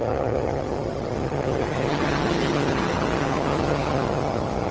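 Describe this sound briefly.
Sea surf breaking on a beach.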